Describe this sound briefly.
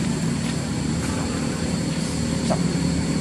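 A steady low engine drone.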